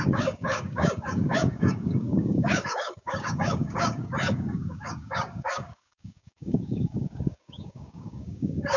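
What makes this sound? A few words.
dog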